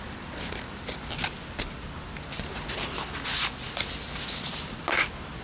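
Paper card and envelope being handled, with scattered rustles and slides of paper. Pieces are set down on a cutting mat, and a sharp tap about five seconds in is the loudest sound.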